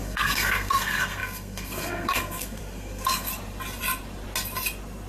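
Metal spoon scraping and clinking against a steel bowl as a thick curd marinade is scraped out onto a plate: about six sharp, ringing clinks, unevenly spaced, with quiet scraping between them.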